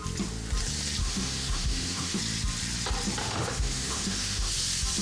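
Thawed sliced champignon mushrooms tipped into a hot frying pan of onions in olive oil and stirred, setting off a loud sizzle. The sizzling hiss starts about half a second in and grows stronger as the mushrooms' water begins to fry off.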